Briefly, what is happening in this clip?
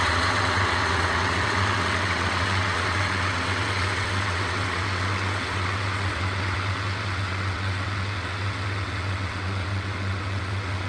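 Diesel train going by.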